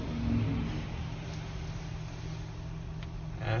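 Car engine running, a steady low rumble heard from inside the cabin, with a brief low vocal hum about half a second in.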